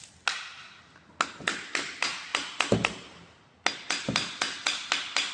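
Claw hammer striking a steel chisel set into a hardwood flooring plank, in quick sharp blows about four a second, with a short pause about three seconds in. The chisel is cutting through the glued-down board and its tongue and groove to get the damaged piece out.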